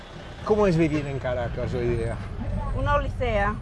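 People talking inside a city bus over the steady low sound of its running engine.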